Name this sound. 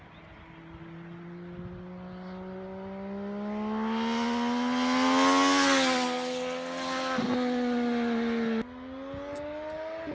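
motorcycle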